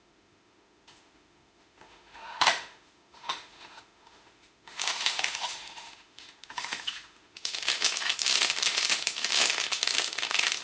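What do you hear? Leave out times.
Blind-box packaging being opened and handled by hand: bursts of crinkling and crumpling.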